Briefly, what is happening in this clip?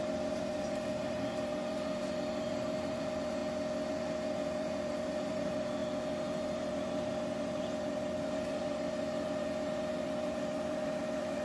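Laser cutting machine running while it cuts a phone back-film sheet: a steady mechanical hum with a constant mid-pitched whine over it.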